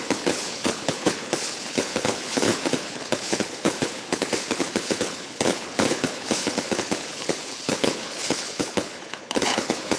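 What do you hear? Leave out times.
Professional fireworks display.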